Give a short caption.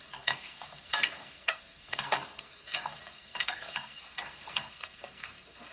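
Wooden spatulas scraping and knocking against a stainless steel pan as dried anchovies and nuts are tossed and stirred: irregular sharp scrapes and clacks, with the dry pieces rustling in the pan.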